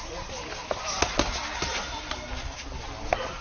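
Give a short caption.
Gloved punches landing during a boxing spar.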